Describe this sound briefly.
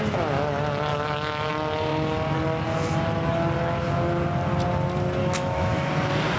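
Two cars accelerating hard down a drag strip, their engine notes rising in pitch through the gears and fading into the distance.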